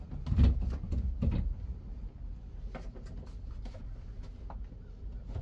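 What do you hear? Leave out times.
Irregular clicks, knocks and clunks of a steering wheel and column being handled and worked into place in a stripped car interior, with scattered louder knocks and low thuds of the parts bumping the body.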